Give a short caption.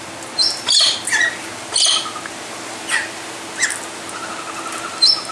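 Galahs calling: short, sharp, high chirps and squeaks scattered irregularly.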